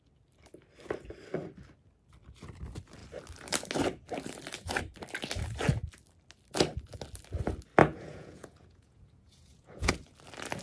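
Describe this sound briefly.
Hands stretching, folding and kneading glossy slime, giving sticky crackles, clicks and squelches.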